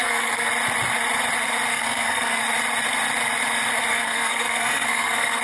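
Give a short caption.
Motorcycle engine running at a steady cruise under loud wind and road rush.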